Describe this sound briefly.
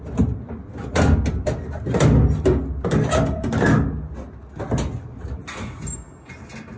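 Irregular clicks, knocks and rattles of hands working inside a gas dryer's sheet-metal cabinet, plugging wire harness connectors together.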